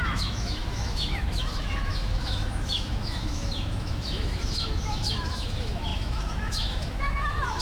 Poznan, Lazarz district, Wilsons Park, kids playing
kids playing and singing on a patch of grass
18 July 2010, ~11:00